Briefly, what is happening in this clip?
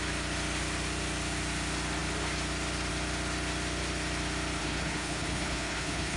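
Cheap pressure washer running steadily under load while spraying water, its motor hum mixed with the hiss of the spray.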